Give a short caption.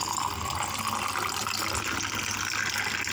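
Pomegranate juice being poured into a stemmed glass over ice cubes, a steady splashing pour whose pitch rises as the glass fills.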